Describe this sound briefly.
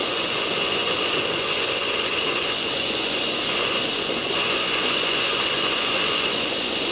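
Steady hiss of steam escaping from the lid of an Instant Pot electric pressure cooker around its float valve as it comes up to pressure.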